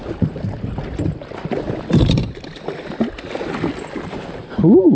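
Water splashing and sloshing around a small inflatable fishing raft while a trout is brought into the landing net, with scattered knocks and rubbing of handling and a louder splash about two seconds in. A man's voice calls out with a rising and falling pitch near the end.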